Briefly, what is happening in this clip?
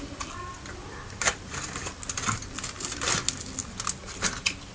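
Close-miked eating sounds: fingers picking at a fried fish on aluminium foil, with small crinkles and clicks, mixed with chewing and mouth smacks.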